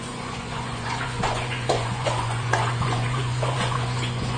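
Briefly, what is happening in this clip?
Dogs' toenails clicking irregularly on a ceramic tile floor as they walk about.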